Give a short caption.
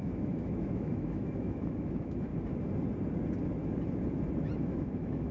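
Steady rumble of an Airbus A319's CFM56 jet engines heard inside the passenger cabin, with a dense low roar that holds level throughout.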